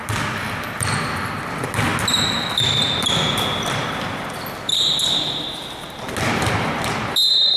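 A basketball bouncing on a gym floor: irregular sharp thuds, each followed by echo in the hall, with several high squeaks between them, the longest about a second near the end.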